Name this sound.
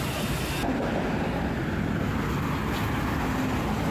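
traffic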